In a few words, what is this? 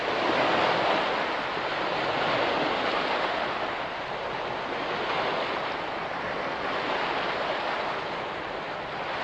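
waves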